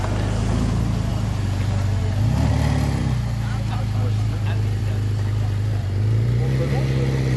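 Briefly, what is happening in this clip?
Ferrari F8's twin-turbo V8 running at low speed, with its note rising and falling as it is revved several times.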